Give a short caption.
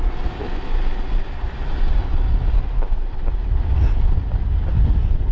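Strong blizzard wind buffeting the microphone: a loud, uneven low rumble that rises and falls in gusts.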